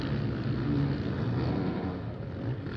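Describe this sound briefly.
Motocross bikes' engines revving hard and easing off as they race past, the pitch climbing and falling again and again through gear changes.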